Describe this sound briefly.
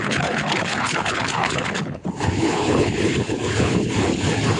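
Passenger train coach running at speed, its wheels on the rails giving a steady rush of rail noise mixed with wind at the open door.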